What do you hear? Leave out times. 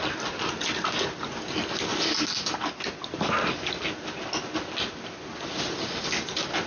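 Close-up eating sounds: chewing and biting of braised pork back ribs and aged kimchi, with chopsticks and spoons clicking against bowls and plates.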